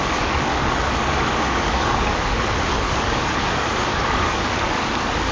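Steady rush of a fast-flowing river running past a concrete bank, with a low rumble underneath.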